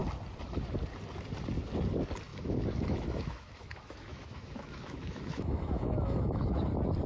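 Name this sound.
wind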